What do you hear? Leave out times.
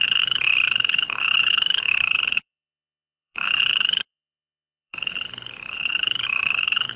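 A toad calling.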